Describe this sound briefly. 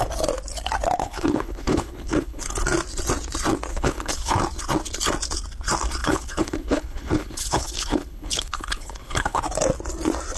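Hard ice cubes being bitten and chewed close to a clip-on microphone.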